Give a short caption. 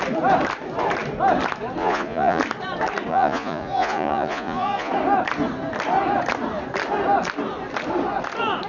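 A large crowd of mikoshi bearers shouting a rhythmic carrying chant in unison while shouldering a portable shrine, many voices on a quick, steady beat.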